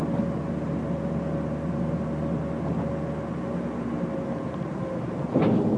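A 2011 Volkswagen Jetta S, its engine and Magnaflow axle-back exhaust droning steadily while driving, heard from inside the cabin. About five seconds in, the sound gets suddenly louder.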